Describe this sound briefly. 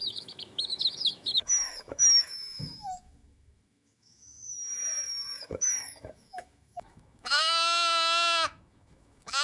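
A run of animal sounds.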